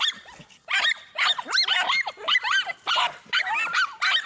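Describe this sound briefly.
A pack of dogs barking and yelping at a cornered monitor lizard, several dogs at once in a dense, overlapping din of high-pitched calls.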